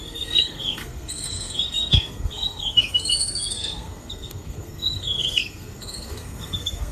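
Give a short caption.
A group of babblers calling at close range: a steady run of short, high, chattering chirps from the adults and their caged chicks, with louder bursts now and then and a few faint knocks.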